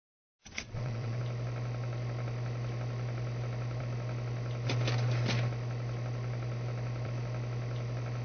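A steady low hum that starts with a click about half a second in, with a few sharp clicks about halfway through.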